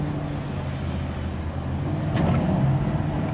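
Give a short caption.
Hitachi Zaxis 350LCN excavator's diesel engine running under hydraulic load as it digs and swings, its note rising and falling as the work goes.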